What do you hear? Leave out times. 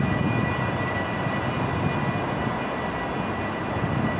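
Vy (NSB) El18 electric locomotive running light and moving slowly away: a steady high electrical whine over a low rumble of its wheels on the rails.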